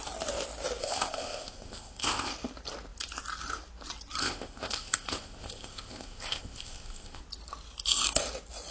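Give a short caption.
Crisp crunching bites and chewing of a meringue cookie, close to the microphone.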